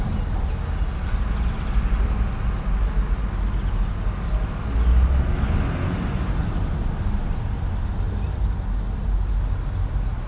all the mornings of the ... - mar 19 2013 tue